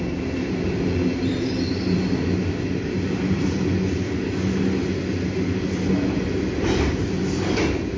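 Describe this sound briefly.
Hopper wagons of a freight train rolling past on the rails just behind its Pacific National TT-class diesel locomotives.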